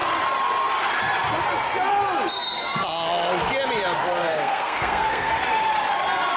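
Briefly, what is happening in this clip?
Basketball being bounced on a hardwood gym floor during a game, under a steady background of indistinct crowd voices in a large gymnasium.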